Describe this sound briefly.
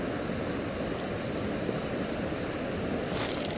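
Spinning reel being wound in.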